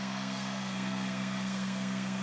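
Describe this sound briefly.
Small garden tractor engine running steadily at a distance, a constant low hum as it moves snow.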